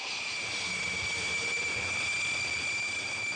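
Dassault Rafale fighter's twin turbofan jet engines running on the carrier deck ahead of a catapult launch: a steady high whine over a rushing roar.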